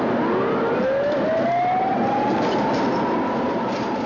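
An emergency vehicle siren rising slowly in pitch over steady street traffic noise.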